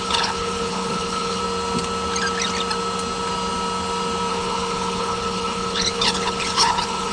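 Corded electric hair clippers running with a steady hum. Three times the hum is joined by brief crisp crackling as the blades cut through hair.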